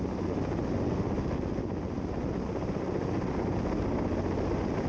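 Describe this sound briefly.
Sikorsky S-58T heavy-lift helicopter, its rotor and turbine engines running steadily, heard as an even, unbroken rush.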